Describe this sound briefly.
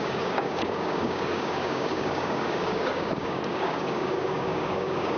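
A fishing boat's engine running steadily under way, with a constant drone over wind and water noise.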